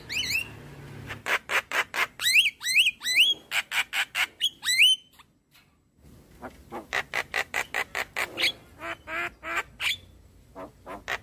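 Javan myna calling: rapid runs of harsh squawking notes mixed with a few short rising whistles, a brief pause about five and a half seconds in, then another run of harsh calls.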